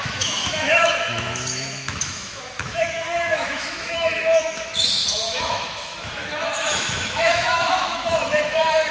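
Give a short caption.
Basketball game sounds in a large gym: the ball bouncing on the hardwood floor as players dribble, with indistinct voices calling out across the court.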